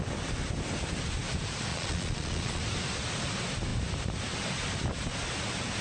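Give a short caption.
Powerful waterfall pouring down close by, a steady loud rush of water, overlaid with strong wind gusts buffeting the microphone. The wind comes from the falling water itself.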